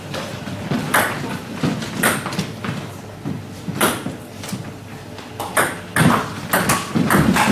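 Table tennis rally in a doubles match: the celluloid-type ball clicking off rubber-faced bats and bouncing on the table. The hits come a second or two apart at first and quicken into a fast exchange near the end.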